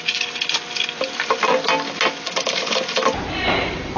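Light rustling and small clicks of a high-top sneaker being handled, its laces and upper rubbing, breaking off suddenly about three seconds in.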